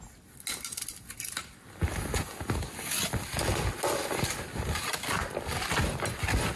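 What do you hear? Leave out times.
Boots crunching through deep snow, with twigs and branches rustling and snapping as someone pushes through brush.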